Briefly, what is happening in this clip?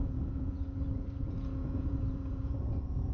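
An engine droning steadily, with a constant hum over a low, wavering rumble.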